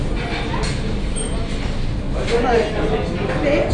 Köln Mülheim, Keupstr. - Kilim restaurant
Köln Mülheim, Keupstr., Kilim restaurant revisited, same dinner as always...
(Sony PCM D50, OKM2)